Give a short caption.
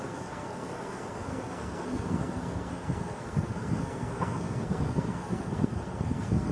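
A steady low mechanical hum runs through.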